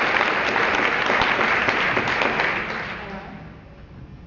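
Applause from a group of people, many hands clapping, dying away about three seconds in.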